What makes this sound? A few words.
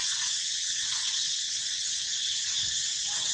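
insects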